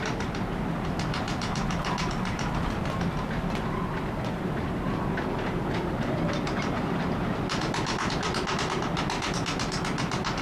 workum, het zool: marina, berth h - the city, the country & me: rainy morning
rainy morning aboard
the city, the country & me: june 23, 2015
Workum, The Netherlands